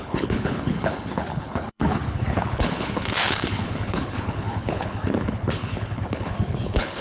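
Aerial fireworks going off: a rapid, irregular run of sharp bangs and pops. A brief crackling hiss of bursting stars comes about three seconds in, and the loudest bangs fall just before that and near the end.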